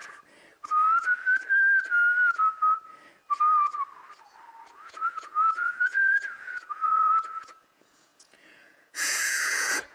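High, thin whistling that wavers up and down in pitch in short phrases, over faint clicks. Near the end comes a short hissing burst of about a second.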